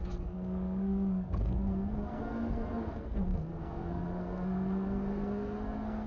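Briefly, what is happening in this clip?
Honda Civic Type R FK8's 2.0-litre turbocharged four-cylinder engine pulling hard on track, heard from inside the cabin.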